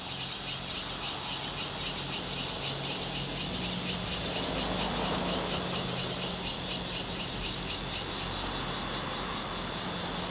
Sec., Ji'an Rd., Ji'an Township - Under the tree
Traffic Sound, Cicadas sound, Hot weather
Zoom H2n MS+XY